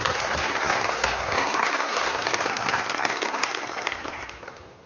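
Audience applauding to welcome a speaker onto the stage, the clapping fading out near the end.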